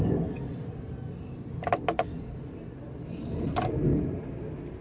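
A metal paint can and a wooden stirring stick handled over a paint tray as primer is scraped out, giving a few short sharp clicks about two seconds in and another near four seconds, over a steady low rumble.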